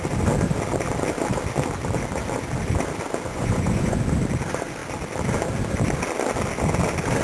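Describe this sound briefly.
Wind buffeting the microphone and riding noise from a mountain bike on a snowy trail: a steady rush with uneven low rumbles.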